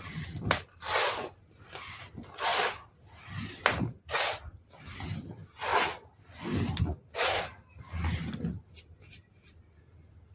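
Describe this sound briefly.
Hands crushing crumbly baking-soda chunks and rubbing them through loose powder.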